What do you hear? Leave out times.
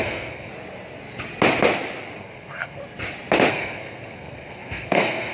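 Aerial fireworks shells bursting overhead.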